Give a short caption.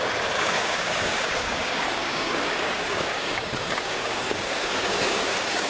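River water rushing over rocks in a small rapid, a steady, even hiss of flowing water.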